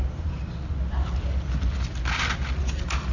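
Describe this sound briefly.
Scattered small clicks and brief rustles of craft materials being handled, as clear push pins are pressed into a board of corrugated cardboard and craft foam, over a steady low hum.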